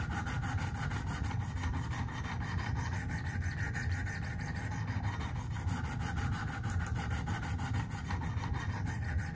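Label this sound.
knife sharpener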